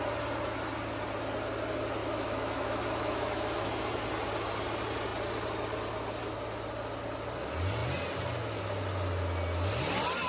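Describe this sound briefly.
A .30-over 350 cubic-inch Chevrolet V8 idling steadily.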